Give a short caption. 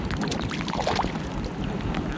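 A hooked trout splashing at the water's surface as it is reeled in to the bank.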